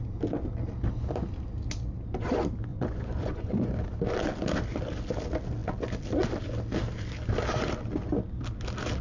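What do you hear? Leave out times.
Plastic shrink wrap being torn off trading-card hobby boxes and crumpled by hand, with the boxes and foil card packs handled: an irregular run of crinkling, tearing and rustling with sharper crackles here and there.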